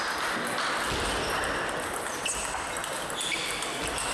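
Table tennis ball clicking off the bats and bouncing on the table in a rally, with more pings from neighbouring tables over steady hall noise.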